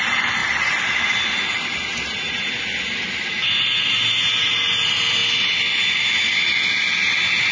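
N-scale model train running along the track, its locomotive motors and wheels making a steady high-pitched hiss that steps up in level about three and a half seconds in.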